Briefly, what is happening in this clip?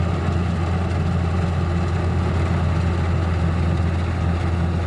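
Kubota DC105X combine harvester running steadily as it cuts rice: a constant deep diesel engine hum over the noise of its cutting and threshing gear.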